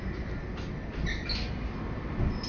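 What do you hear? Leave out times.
Steady low rumble of street traffic heard from a pavement.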